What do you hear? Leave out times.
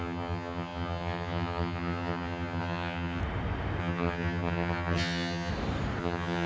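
Outdoor road ambience: a steady low rumble of distant vehicle traffic that cuts in suddenly.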